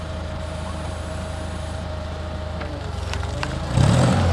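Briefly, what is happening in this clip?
Heli CPYD25 propane forklift engine running steadily at a low speed.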